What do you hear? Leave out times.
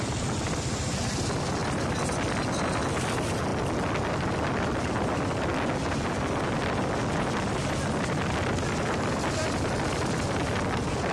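Motorcycle engines running, a steady loud rumble, with wind buffeting the microphone throughout.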